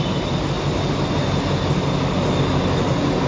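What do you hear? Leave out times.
Alsthom diesel-electric locomotive No. 4419 and its passenger train running past.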